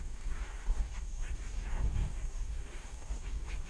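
Horse walking under saddle on a dirt surface, heard from a helmet camera: faint hoof falls and tack knocks over a steady low wind rumble on the microphone, with a short animal call about one and a half seconds in.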